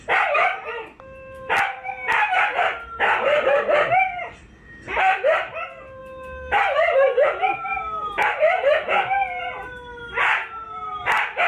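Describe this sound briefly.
Two Siberian huskies howling together, their long wavering howls overlapping and gliding downward in pitch.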